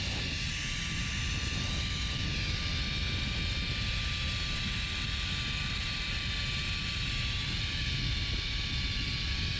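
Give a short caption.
Zip line trolley's pulley wheels running along the steel cable with a steady whine, over loud wind rush on the microphone.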